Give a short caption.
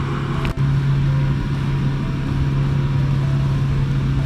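Motorboat's engine running steadily at speed, a constant deep hum under the rush of wind and water.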